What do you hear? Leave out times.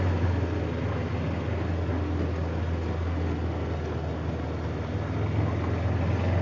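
Engine of a John Deere ride-on lawn tractor running steadily as it drives, heard close up from on board.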